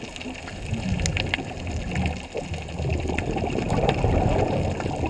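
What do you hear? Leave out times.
Underwater rushing and bubbling, heard through a camera housing.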